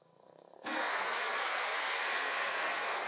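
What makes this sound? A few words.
walnut huller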